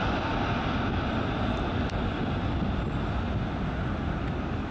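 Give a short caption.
Boeing 787-8 Dreamliner's GEnx jet engines on final approach, passing low overhead. A high whine fades as the jet nears.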